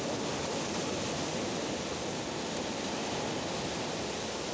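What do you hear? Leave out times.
Rough sea surf breaking and washing over shoreline rocks: a continuous rush of foaming water.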